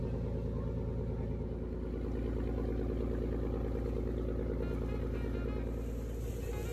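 Tour boat's engine running steadily, a loud low drone. About five and a half seconds in, a hiss of rushing water and wind rises over it.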